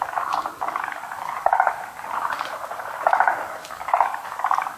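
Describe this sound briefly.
A chorus of many frogs calling at once: overlapping repeated croaks and fast pulsed trills.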